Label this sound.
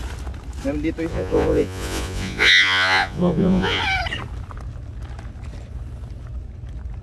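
baboon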